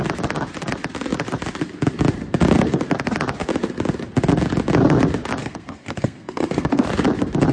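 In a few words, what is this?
fireworks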